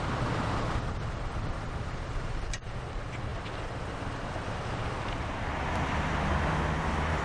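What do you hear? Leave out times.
Metro Trains Melbourne electric suburban train running past, its wheels clattering over the track.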